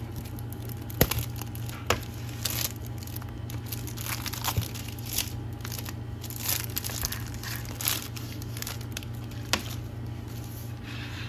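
Thin plastic shrink-wrap being torn and crinkled off a plastic CD jewel case: faint, irregular crackling with a few sharper clicks.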